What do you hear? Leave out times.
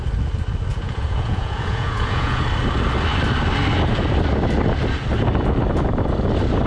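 Hero Xpulse motorcycle's single-cylinder engine running at low speed on a dirt track, with steady wind rumble on a bike-mounted microphone.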